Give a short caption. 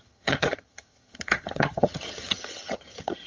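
Cardboard packaging being pulled apart and torn by hand.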